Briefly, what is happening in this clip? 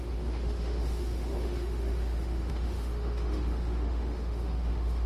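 Steady low hum and running noise of a Hankyu electric train standing at a station platform.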